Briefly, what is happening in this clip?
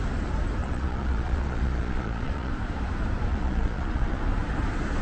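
City street ambience.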